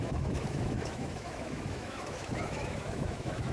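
Wind buffeting the microphone: an uneven low rumble that swells and drops, with faint voices of passers-by under it.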